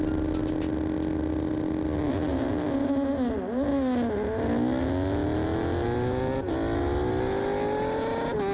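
BMW S1000RR superbike's inline-four engine at a standing race start. The revs are held steady for about two seconds, waver as the bike launches, then climb hard through the gears, with quick upshifts about six and a half and eight and a half seconds in.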